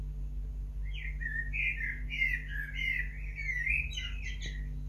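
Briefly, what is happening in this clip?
Male common blackbird singing.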